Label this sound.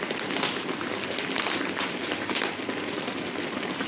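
plastic packet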